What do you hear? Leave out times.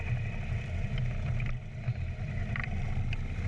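The 103-cubic-inch V-twin of a 2012 Harley-Davidson Ultra Limited, fitted with an Andrews 57H cam and true dual exhausts, running under way with a steady deep exhaust rumble.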